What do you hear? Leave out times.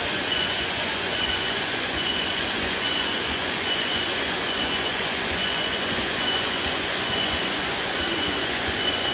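Steady rush of a rocky jungle stream and its small waterfalls.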